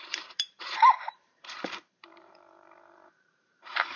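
Plastic spoon clicking and scraping against the applesauce container as food is scooped, with a short high squeak about a second in.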